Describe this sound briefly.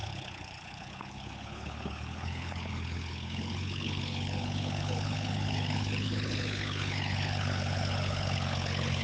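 Eicher 551 tractor's diesel engine labouring under load as it hauls a trolley full of sand up out of a pit.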